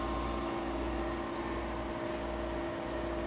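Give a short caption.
Pressroom machinery running steadily, from the offset press and its ancillary units: a hum with several steady tones over a low, unevenly pulsing throb.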